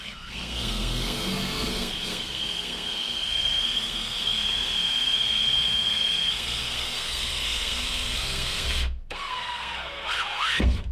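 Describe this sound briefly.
Festool cordless drill driving a self-tapping screw through an OSB panel into a steel drywall stud.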